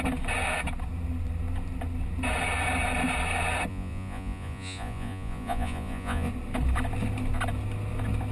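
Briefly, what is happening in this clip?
Off-road 4x4's engine running under load.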